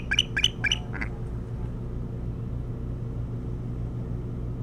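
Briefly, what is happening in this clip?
Osprey calling.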